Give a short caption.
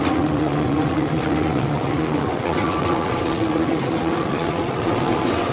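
Combine harvester's diesel engine running steadily as the machine drives along a rough dirt track, with scattered metallic clatter from the moving machine.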